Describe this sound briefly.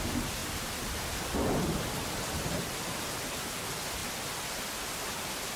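Thunderstorm.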